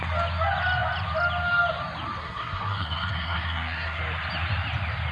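A rooster crows once about half a second in, a call held for a little over a second, over steady chirping of small birds and a low steady hum.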